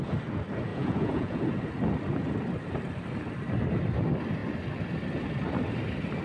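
Motorcycle riding noise heard from on the bike: a small engine running under steady, gusty wind buffeting on the microphone.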